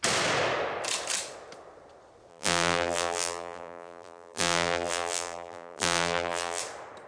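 Four 12-gauge shots from a nickel-plated Rock Island Armory pump-action shotgun, about two seconds apart, each echoing and fading slowly. Between shots come short, sharp clacks as the slide is worked.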